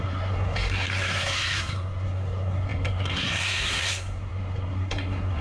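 A cordless drill driving the gear operator of a butterfly valve, running in two bursts of about a second each as the valve disc is turned, with a steady low hum underneath.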